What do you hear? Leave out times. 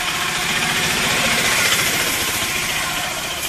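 A motor vehicle's engine passing by.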